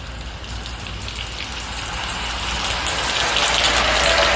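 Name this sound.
applause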